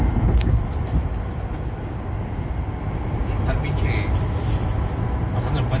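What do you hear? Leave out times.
Steady low rumble of road and drivetrain noise inside a new pickup truck's cabin at freeway speed, the racket ("ruidero") the owner wants recorded.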